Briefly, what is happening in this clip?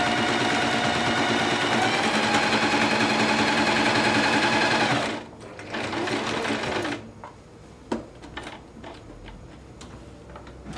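bernette London 5 sewing machine stitching a buttonhole with its buttonhole foot.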